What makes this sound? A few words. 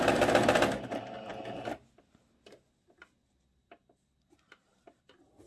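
sewing machine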